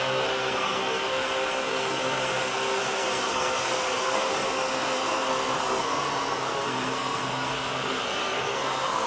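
Miele Triflex HX1 cordless stick vacuum running steadily on its third suction setting as its electrobrush is pushed back and forth over thick-pile carpet. A rush of air sits over a steady motor hum that shifts slightly in pitch about halfway through. At this setting the suction is strong enough to make the head drag in the pile.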